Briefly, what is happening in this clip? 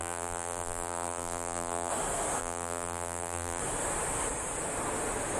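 Boeing 787-8 jet engines at takeoff thrust, a loud, steady rush of engine noise as the airliner rolls and lifts off.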